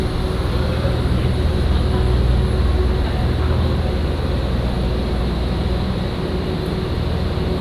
Kinmen Airport, Taiwan - Walking in the airport
From the airport departure lounge, Towards the airport and into the cabin
金門縣 (Kinmen), 福建省, Mainland - Taiwan Border, 2 November 2014